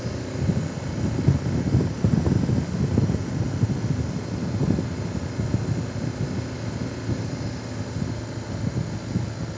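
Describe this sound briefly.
Motorcycle engine running at road speed under heavy wind rush and buffeting on the microphone.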